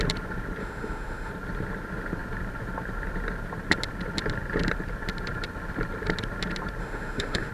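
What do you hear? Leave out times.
Yamaha 660 single-cylinder trail motorcycle running steadily along a rough gravel track.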